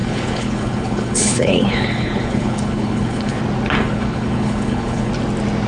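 Raw ground beef meatloaf mixture squished softly as it is shaped by hand, over a steady low hum. A brief voice sound comes about one and a half seconds in and a single click about three and a half seconds in.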